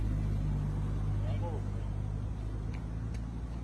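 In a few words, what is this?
car engine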